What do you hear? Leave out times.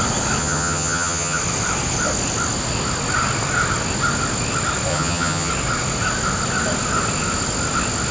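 Evening chorus of frogs and insects: a steady high-pitched insect drone under frogs calling in fast repeated pulses.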